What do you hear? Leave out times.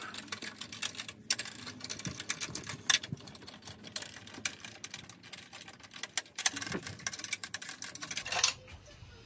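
Ratchet wrench with a 10 mm socket clicking in quick, uneven runs as it backs out the bolts holding down a marine engine's flame arrestor.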